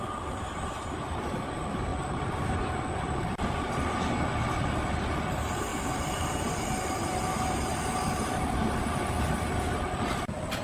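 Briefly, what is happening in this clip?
Sawmill machinery running steadily with a whine over a dense mechanical rumble.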